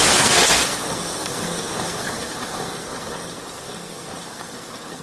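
Aftermath of a car crash-test impact: loud crashing noise for about the first second, then a hiss that fades away steadily over several seconds and stops near the end.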